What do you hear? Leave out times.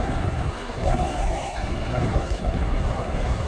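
Electric dirt bike's motor whining while riding, its pitch wavering and briefly rising a few times with the throttle. Heavy wind rumble on the microphone.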